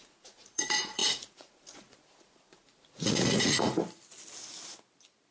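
Metal forks clinking and scraping on plates of noodles and pasta. Two sharp, ringing clinks come about half a second in, then a longer, louder clatter of cutlery against the dishes about three seconds in, fading into a faint rustle.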